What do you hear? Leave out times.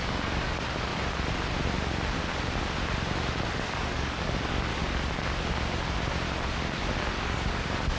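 Steady, even hiss with a faint low hum underneath, unchanging throughout, with no distinct events.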